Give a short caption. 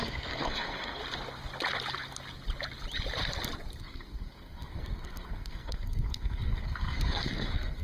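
Wooden Greenland paddle strokes dipping into and pulling through the water from a sea kayak, with splashes and sharp drips off the blades, over wind buffeting the microphone.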